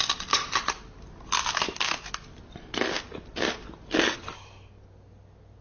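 Loud crunching bites, as of teeth biting into something crisp, in short bursts over the first four and a half seconds: the staged crunch of a man pretending to bite a dog's ear.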